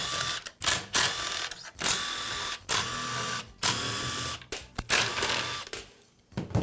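Cordless drill/driver backing out the screws of a string trimmer engine's rear cover, its motor whining in repeated short bursts of under a second each.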